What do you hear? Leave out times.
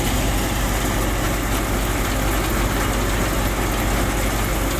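Miniature model wheat thresher running steadily while threshing wheat: a continuous, even mechanical hum from its drive, belts and spinning drum.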